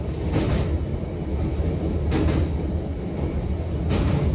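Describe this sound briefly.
Electric passenger train running along the track: a steady low rumble.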